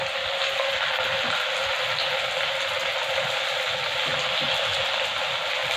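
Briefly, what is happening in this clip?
Potato-and-cornflour dough sticks sizzling in hot oil in a deep pan, the frying growing louder as more sticks are dropped in one by one. A faint steady hum runs underneath.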